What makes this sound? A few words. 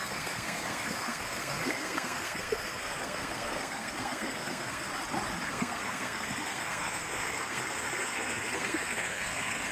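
stream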